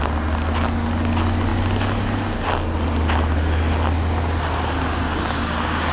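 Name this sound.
footsteps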